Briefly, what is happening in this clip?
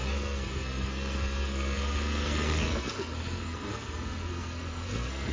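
Jeep Wrangler's engine revving up and down again and again as it crawls up a rock ledge.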